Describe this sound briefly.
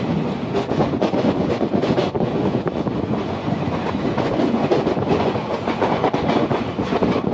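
Express passenger train running at speed, heard from a coach window: a steady rumble and rattle of wheels on the track.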